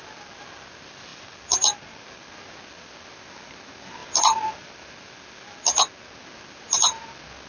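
Computer mouse button clicked five times, spaced about a second or more apart, each click a quick double tick of press and release.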